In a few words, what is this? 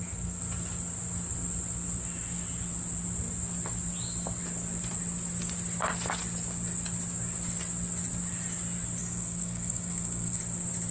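insects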